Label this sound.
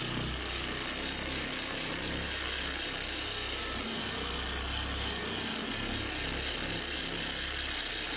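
polisher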